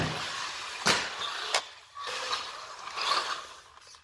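Haiboxing HBX Transit 1/12-scale RC crawler's 390 electric motor and two-speed gearbox whining as the car drives, with sharp knocks about a tenth of a second in, about a second in and near two seconds, then fading near the end.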